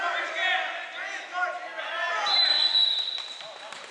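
Shouting voices over a wrestling pin, then a thump on the mat and a referee's whistle blown in one long, steady high blast of about a second and a half, signalling the fall.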